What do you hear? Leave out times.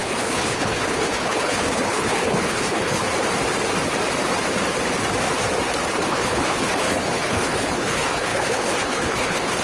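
Pond water rushing steadily through a breach in a beaver dam, churning and foaming down the drainage channel as the beaver pond drains.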